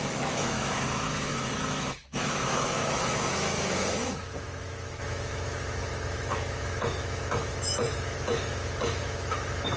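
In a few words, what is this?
impact wrench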